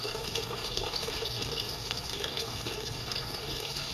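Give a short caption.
Outdoor ambience with a steady high buzz.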